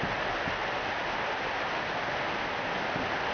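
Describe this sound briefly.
Heavy rain as a loud steady hiss, with a few scattered knocks of sand being packed and tamped into a moulding box.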